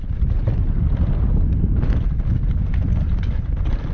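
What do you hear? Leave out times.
Wind rumbling on the microphone of a mountain bike on a fast downhill run, with the bike clattering and ticking over rough ground.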